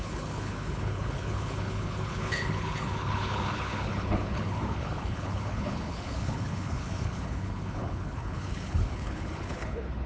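Road traffic with a truck engine running steadily nearby, a continuous low hum under the street noise. There is a single short thump about eight and a half seconds in.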